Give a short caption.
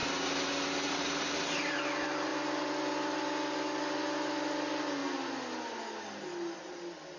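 A Makita thickness planer and a Makita circular saw running together at full speed, a steady loud motor and blade whine.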